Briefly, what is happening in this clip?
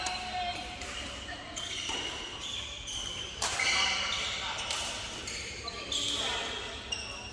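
Badminton play in a large sports hall: repeated sharp racket strikes on a shuttlecock, with voices of players and onlookers echoing around the hall.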